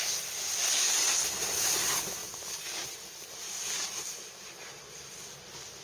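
Snowboard edge scraping and hissing through soft spring mogul snow in a string of turns, loudest about a second in, then fading as the rider moves away.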